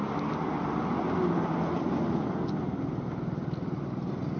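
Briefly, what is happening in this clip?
Heavy diesel truck engines running and rolling slowly past on a rough road, with tyre and road noise. The sound changes abruptly a few times as one passing truck gives way to the next.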